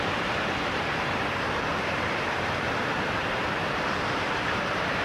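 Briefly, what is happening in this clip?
Steady, loud mechanical rumble and hiss with no pauses, the kind of noise heavy machinery or traffic makes across open water.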